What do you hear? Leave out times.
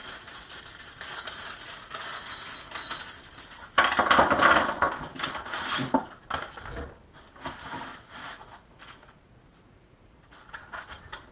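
Metal antenna mounting brackets and hardware being handled, with irregular clinks, knocks and rattles of metal on metal.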